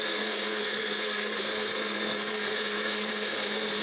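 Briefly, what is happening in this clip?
A Nutribullet 600 and a Magic Bullet blender running together, blending spinach, carrots, celery and water into a smoothie. The motor noise is steady and loud throughout.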